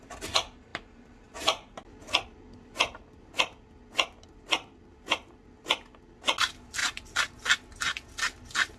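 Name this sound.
knife chopping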